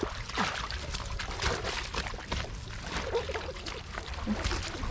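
Hands digging and scooping in wet mud and shallow muddy water, with repeated irregular squelching and splashing.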